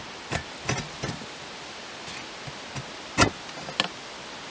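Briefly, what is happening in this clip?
Hand hacksaw working at the steel socket of a broken shovel, giving uneven strokes with sharp, irregular clicks and knocks of the blade and frame against the metal.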